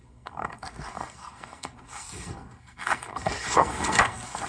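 A stiff picture-book page being turned by hand: paper rustling and crackling, louder about three seconds in as the page swings over.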